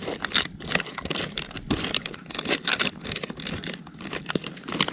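Close, irregular crinkling, crackling and scraping of camp cooking gear and food packaging being handled.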